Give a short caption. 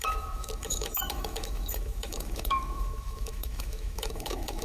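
An amplified micro orchestra of tiny found objects left behind by children: a dense run of small clicks, clinks and scrapes.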